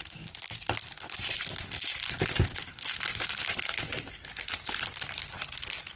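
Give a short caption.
Clear plastic wrap crinkling and tearing as it is peeled off a cardboard jewelry gift box, with a few knocks as the box is handled on the table.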